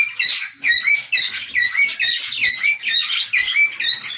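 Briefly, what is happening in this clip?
Cockatiels calling.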